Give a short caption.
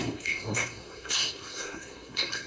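Close-up eating sounds.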